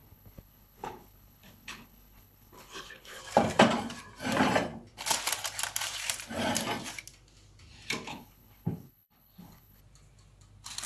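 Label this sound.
hand mixer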